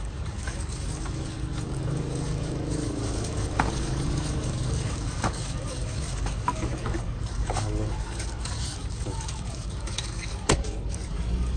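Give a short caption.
Plastic packaging rustling, with a few sharp clicks, as parts of a boxed motorcycle mirror kit are handled, over a steady low rumble.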